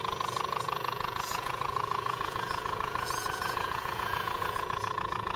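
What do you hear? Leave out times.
Electric motors and gear drivetrains of radio-controlled scale crawler trucks whining continuously, the pitch rising and falling as the throttle changes.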